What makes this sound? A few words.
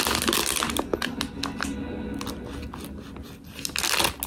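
plastic wrapper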